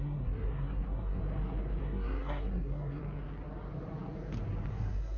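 B-52 bomber's eight jet engines at takeoff power as it passes low overhead: a loud, steady, heavy rumble with a jet roar over it.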